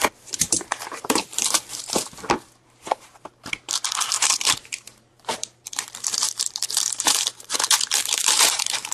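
Upper Deck Chronology hockey card box being handled and a card pack's wrapper crinkling and tearing as it is opened by hand. A run of clicks and taps first, then from about halfway in, steady crinkling and tearing of the wrapper.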